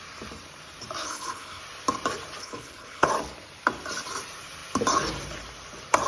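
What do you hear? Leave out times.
Metal spoon stirring chopped bottle gourd in a metal kadai.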